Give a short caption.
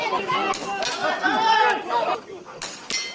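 Rifle shots on a firing range.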